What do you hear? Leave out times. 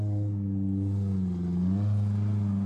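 Supercharged 1600 16-valve Vitara four-cylinder engine of a modified Suzuki Jimny trial car, held at steady high revs as it pulls through mud.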